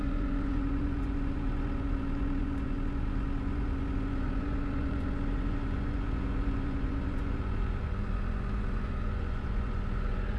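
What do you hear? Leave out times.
Tractor engine running steadily at low speed, heard from inside the cab, with a slight change in its pitch late on.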